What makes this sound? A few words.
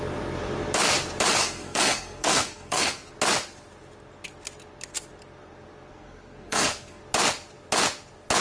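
pistol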